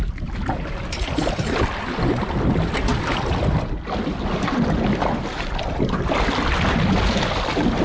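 Wind buffeting the microphone over water lapping against a small boat's hull, with scattered light knocks and clicks.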